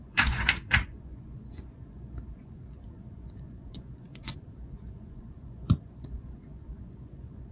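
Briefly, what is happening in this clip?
Plastic Lego pieces clicking as small parts are handled and pressed onto a brick by hand.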